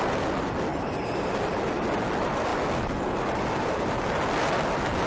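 Electric indoor go-kart at speed, heard from a camera mounted on the kart: a loud, steady rumbling noise of tyres, chassis vibration and air, with no clear engine or motor pitch.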